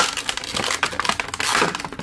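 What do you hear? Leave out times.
Cardboard toy box and its clear plastic insert being opened by hand: scattered sharp rips, clicks and rustles of cardboard flaps.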